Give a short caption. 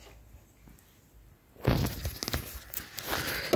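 Hands handling a sewing machine and its thread: scattered light clicks and rustles.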